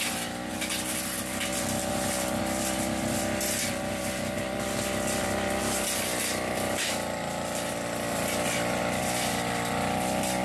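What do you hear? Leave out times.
Backpack brush cutter's two-stroke engine running steadily under load while cutting weeds, its pitch wavering slightly, with frequent sharp clicks and ticks from the cutting head striking the growth.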